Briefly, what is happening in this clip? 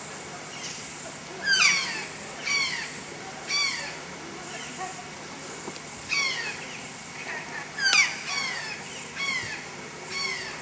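Birds calling over and over in open woodland: short, sharp notes that sweep steeply downward, coming singly and in quick runs of two or three, over a faint steady hum.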